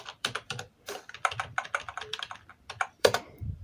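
Typing on a computer keyboard: a quick, irregular run of light keystrokes as a search query is entered.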